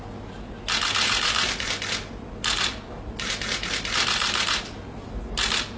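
Press cameras' shutters firing in rapid continuous bursts, on and off, some bursts over a second long with short gaps between them.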